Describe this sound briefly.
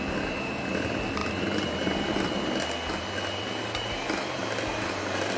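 Electric hand mixer running steadily, its twin beaters whipping cream in a glass bowl, with a steady high whine over the motor hum.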